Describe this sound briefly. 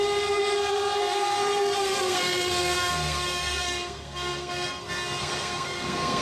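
WAP-7 electric locomotive's horn blasting.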